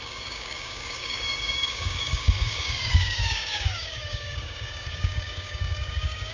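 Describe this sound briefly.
Scale RC trucks' electric drive whining steadily as they crawl. After a cut, an RC Mercedes Actros tipper in gravel whines on.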